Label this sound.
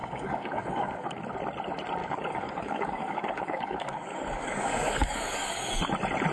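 scuba bubbles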